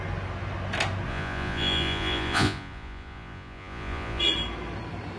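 Clicks and light metallic knocks as a gas stove burner knob is turned to light it, some knocks with a short ring. The sharpest click comes about two and a half seconds in.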